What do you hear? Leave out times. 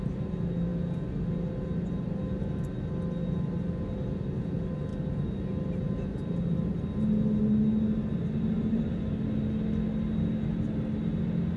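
Airbus A320neo's jet engines idling, heard inside the cabin as a steady hum and rush of noise while the aircraft waits on the ground.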